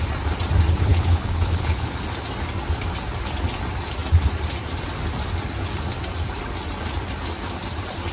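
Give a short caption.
Steady rain falling.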